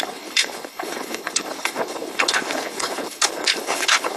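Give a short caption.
Freshly sawn white oak boards knocking and clattering against each other and the sawmill frame as they are handled and stacked.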